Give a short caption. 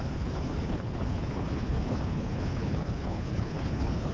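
Loud, steady rush of airflow buffeting the microphone of a camera mounted outside a Jabiru J160 light aircraft in flight, with the drone of its engine and propeller running beneath it.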